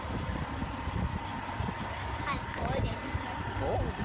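A semi truck's diesel engine idling with a steady low rumble and a faint steady whine above it. Brief distant voices come in about two and a half seconds in.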